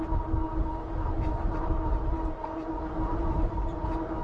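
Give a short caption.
Electric bike's drive motor whining steadily under power.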